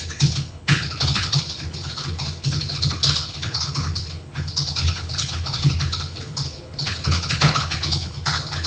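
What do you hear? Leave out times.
Fast touch-typing on a computer keyboard: a quiet, continuous rapid patter of key clicks broken by a few brief pauses.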